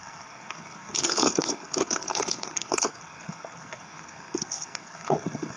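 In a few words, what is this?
handling noise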